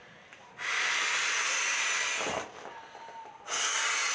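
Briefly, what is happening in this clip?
Breath blown by mouth into the valve of a plastic beach ball.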